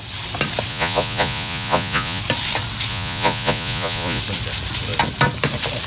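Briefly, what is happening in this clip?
Fried rice being stir-fried in a wok over a high gas flame: a steady sizzle with many sharp clacks and scrapes as it is stirred and tossed.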